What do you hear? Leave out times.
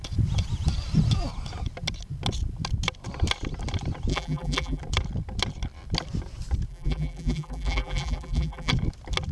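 Dense clicking and knocking of a fishing reel and rod being worked from a kayak while a fish is played on a bent rod, over a low rumble of water and handling noise.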